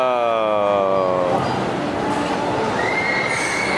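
A young child's long, drawn-out "whoa" of amazement, falling in pitch over about a second and a half. About three seconds in, a steady high-pitched whine starts and holds.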